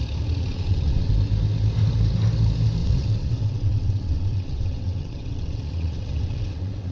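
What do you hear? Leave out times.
Diesel switcher locomotive's engine running with a low rumble.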